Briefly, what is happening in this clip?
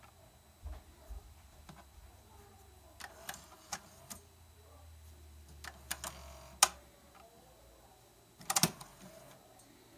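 Sharp mechanical clicks and clunks from a TEAC V-8030S cassette deck's transport buttons and mechanism, coming at irregular intervals, with a faint low hum under the first part.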